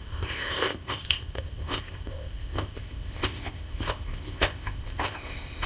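A person biting into a forkful of vermicelli noodle bowl with bean sprouts, lettuce, cucumber and peanuts, then chewing it with faint, irregular crunches. The loudest crunch comes about half a second in.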